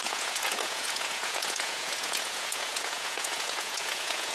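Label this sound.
rain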